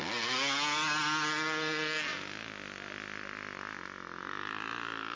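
Dirt bike engine revving up sharply and holding high revs for about two seconds as the bike pulls through the mud close by. It then drops to a quieter, lower engine note as the bike moves off.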